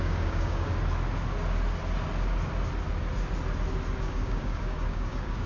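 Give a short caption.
Motor vehicle engine running steadily amid road traffic noise, with a few sharp clicks.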